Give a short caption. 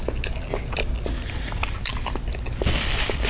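Close-miked chewing of seafood-boil food.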